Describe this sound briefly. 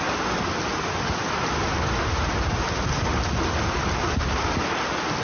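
Heavy rain falling steadily in a thunderstorm, with thunder rumbling several times.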